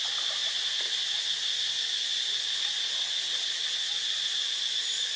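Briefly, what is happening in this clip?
Steady, high-pitched drone of an insect chorus that holds unchanged throughout. A few faint, brief knocks or splashes sit on top of it.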